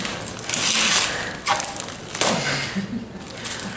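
Wrapping paper tearing and crinkling as a small gift is unwrapped, in a few short rustling bursts.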